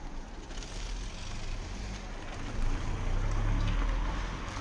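A motor vehicle passing close by on the street: a low engine and road rumble that builds and is loudest about three to four seconds in.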